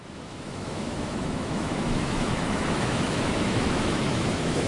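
Steady rush of ocean surf, fading in from silence over the first second or two.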